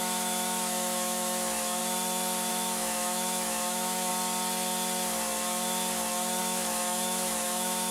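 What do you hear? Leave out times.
Echo SRM-2620 string trimmer's small two-stroke engine running steadily at one unchanging speed, a continuous buzz with a constant pitch.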